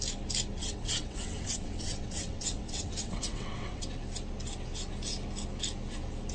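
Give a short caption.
A small bristle cleaning brush scrubbing a small pistol part.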